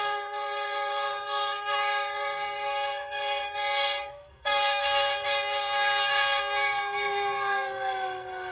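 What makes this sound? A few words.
train horn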